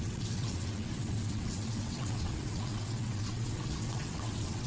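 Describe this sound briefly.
French bulldog eating canned wet dog food from a plastic bowl: wet smacking, licking and chewing with small clicks, over a steady low hum.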